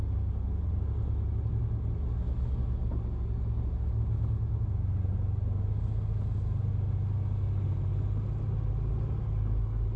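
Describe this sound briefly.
The 2008 Jeep Wrangler Unlimited's 3.8-litre V6, breathing through Gibson headers and a full exhaust, runs with a low, steady rumble whose pitch rises and falls with the throttle as the Jeep drives slowly through snow. Three sharp knocks cut in.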